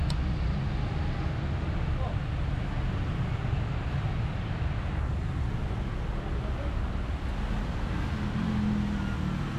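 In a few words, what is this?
traffic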